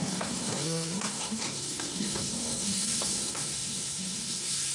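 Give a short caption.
Chopped onion, garlic and ginger sizzling in butter in a metal wok, stirred with a spatula that clicks and scrapes irregularly against the pan.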